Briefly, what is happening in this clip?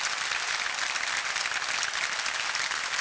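A large theatre audience applauding loudly, a dense even clatter of many hands clapping.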